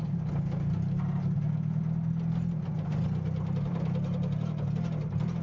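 Crosley wagon's small four-cylinder engine running, heard from inside the cab, its note mostly steady with slight rises and falls in pitch.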